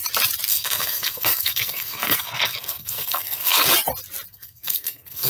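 Bubble wrap being pulled and torn off a boxed vinyl figure: plastic crinkling and ripping in short bursts, with one louder tear about three and a half seconds in.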